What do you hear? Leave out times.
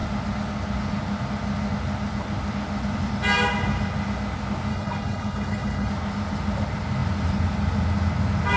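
Steady low traffic rumble with short vehicle horn toots.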